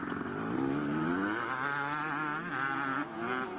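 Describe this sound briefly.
Several two-stroke motocross bikes revving through a corner, overlapping engine notes rising and falling as the riders open and close the throttle.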